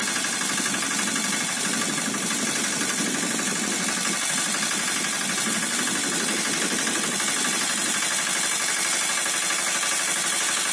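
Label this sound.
tractor engine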